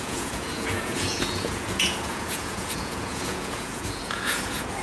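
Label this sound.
cloth rubbing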